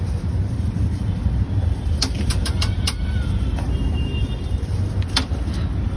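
Steady low rumble of street traffic, with several sharp clicks scattered through it.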